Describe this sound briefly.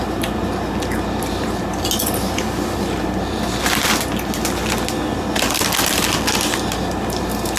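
Foil crisp packet crinkling in several short bursts as a hand reaches in, with crunching and chewing of thin cheese-flavoured crisps.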